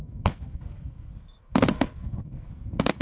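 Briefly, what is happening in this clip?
Aerial firework shells bursting, a series of sharp bangs, some single and some in quick clusters of two or three, over a continuous low rumble.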